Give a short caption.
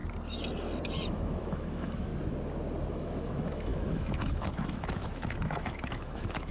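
Footsteps on loose river stones, with stones clacking underfoot.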